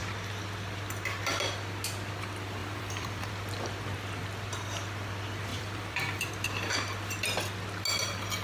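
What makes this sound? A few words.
cutlery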